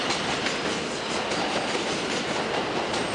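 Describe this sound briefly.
Alstom-built R160 subway train running into an elevated station: a steady rumble and clatter of wheels over the rail joints.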